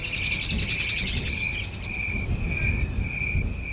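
Night-time nature ambience: a high chirp repeating about twice a second, with a rapid buzzing, insect-like trill over it for the first two seconds and an uneven low rumble underneath.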